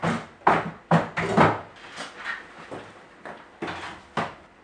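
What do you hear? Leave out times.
Knocks and bumps of a metal-legged table and a chair being moved into place on a bare floor.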